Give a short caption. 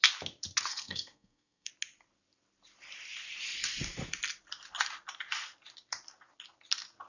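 Kittens play-fighting on a floor mat and a pair of woven-bamboo slippers: faint scattered scuffs, claw scratches and rustles as they tumble and bite.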